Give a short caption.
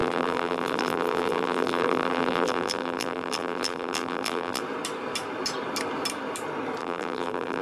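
Hand hammer striking a hot steel flint striker on an anvil.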